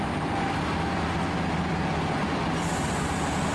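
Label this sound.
diesel locomotive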